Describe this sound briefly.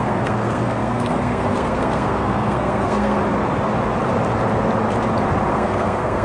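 Steady outdoor background noise of road traffic, an even hum with no distinct passing vehicle, with a few faint ticks scattered through it.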